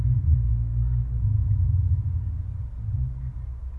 Kaunas, Lithuania, installed sound
sound installation "sleeping beast of Kaunas town". small omni mics in the hole in the wall
Kauno apskritis, Lietuva, 17 August 2021, 17:30